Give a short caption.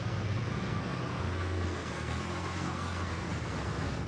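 Steady road traffic noise with the low running hum of a vehicle engine that swells and eases off.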